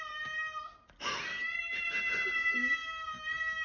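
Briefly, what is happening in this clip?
Cats caterwauling in a standoff.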